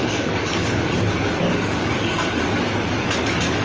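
Meat cleavers chopping goat meat and bone on wooden butcher's blocks: several sharp knocks at uneven intervals, over a steady low hum.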